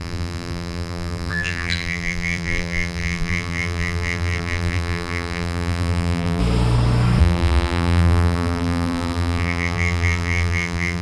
Shanhu Rd., Baoshan Township - sound of birds
sound of birds, traffic sound, sound of the plane, Binaural recordings, Sony PCM D100+ Soundman OKM II